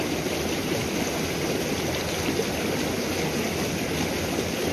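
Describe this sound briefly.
Small rocky stream rushing steadily over a shallow riffle, an even, unbroken flowing-water noise.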